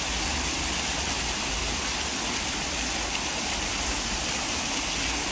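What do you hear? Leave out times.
Fountain jets splashing steadily into a stone basin: a constant rush of falling water, with a low rumble underneath.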